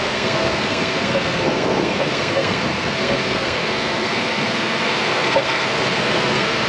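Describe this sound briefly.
John Deere self-propelled sprayer running steadily as it drives across a field, a constant engine and machine hum with some wind noise.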